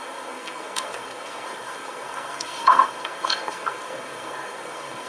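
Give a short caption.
Scattered light clicks and knocks of hand tools on metal parts while working on a motorcycle: a few single ticks.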